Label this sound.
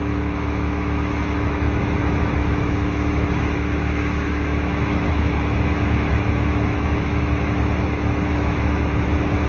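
boat engine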